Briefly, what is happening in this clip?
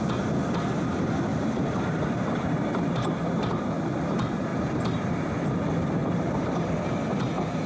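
Steam train passing close by.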